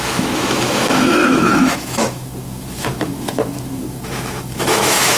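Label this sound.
knife cutting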